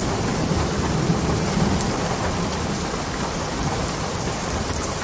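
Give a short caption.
Steady rain falling, an even dense patter.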